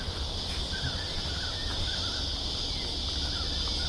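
A steady, high-pitched drone of insects in the bush, with faint bird chirps scattered through it and a low rumble underneath.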